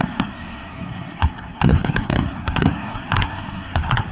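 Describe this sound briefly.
Aerial firework shells bursting in a display.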